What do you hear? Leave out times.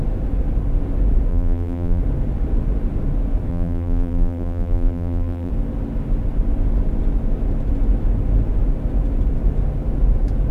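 A 16-foot moving van towing a car carrier, cruising on the highway, heard from inside the cab: a steady low rumble of engine and road noise with a constant engine drone.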